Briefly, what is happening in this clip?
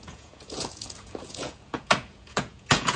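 Plastic retaining clips of a Honda CR-V's front center grille snapping loose as the grille is pulled off by hand: a run of sharp plastic clicks and rattles.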